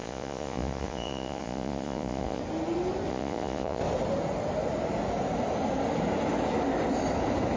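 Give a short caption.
An R46 New York subway train pulls out, its traction motors whining upward in pitch as it gathers speed over rising wheel-and-rail noise. After a sudden cut, an R68-series subway train runs by with steady loud wheel and rail noise.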